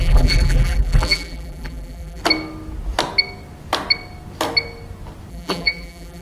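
Control knob of an Electrolux W455H washing machine being turned through its wash programmes: each step gives a click and a short high beep, about seven in all, roughly a second apart.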